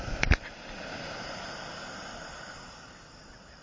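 Falcon 120 model jet's gas turbine at full power on its takeoff roll: a thin high whine over a steady rush of exhaust, the whine sliding slowly down in pitch and the whole sound fading as the jet pulls away. Two sharp buffets hit the microphone about half a second in.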